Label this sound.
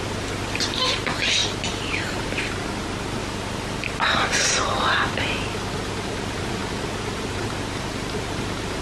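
woman's voice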